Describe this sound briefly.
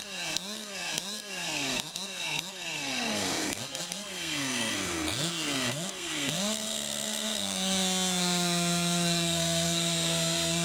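Makita/Dolmar PS-7900 79 cc two-stroke chainsaw. It revs down and idles.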